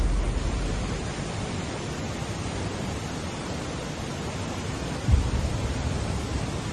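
Rushing water of a stream waterfall, a loud, steady hiss, with a brief low bump about five and a half seconds in.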